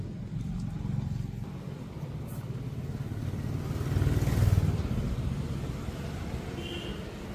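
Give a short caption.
Street traffic running steadily.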